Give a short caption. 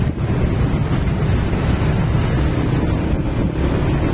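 Steady rumble of wind buffeting the microphone of a moving rider, over the running of a group of motor scooters just ahead.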